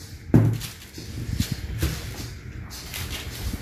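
A sneaker set down on a table: one knock about half a second in, followed by faint scattered clicks and handling noise.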